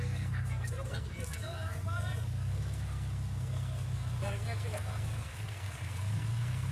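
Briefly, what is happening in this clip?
Fiat 126p's small air-cooled two-cylinder engine labouring in deep mud, its pitch rising and falling as it is revved.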